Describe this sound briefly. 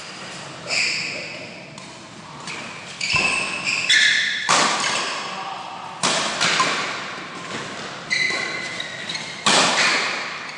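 Badminton rally.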